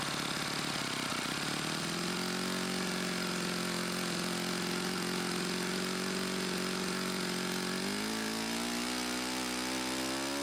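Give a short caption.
OS FS-48 Surpass four-stroke model airplane glow engine turning a 12x6 propeller: a few light clicks.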